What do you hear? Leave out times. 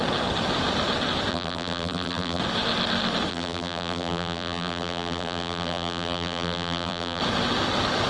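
Motorcycle engine running at road speed and pulling harder as the bike speeds up, with wind rushing over the camera.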